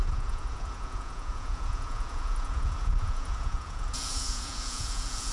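Loaded Hyundai dump trucks' diesel engines running with a deep rumble. A little after three and a half seconds in comes a loud hiss of air from a truck's air brakes, lasting under two seconds and cutting off sharply.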